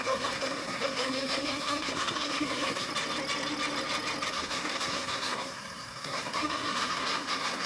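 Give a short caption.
Electric winch on a bogged 4x4's front bumper pulling in its cable under load to haul the vehicle out of deep mud.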